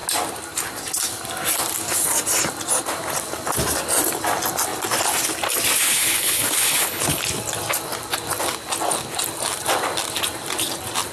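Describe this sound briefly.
Close-miked eating: wet chewing, smacking and mouth clicks of a man eating rice and chicken and fish curry by hand. Fingers squish and mix the rice and curry on the plate between mouthfuls.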